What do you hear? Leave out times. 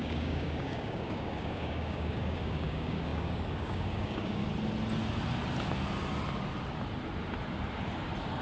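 Steady road traffic noise with some wind on the microphone.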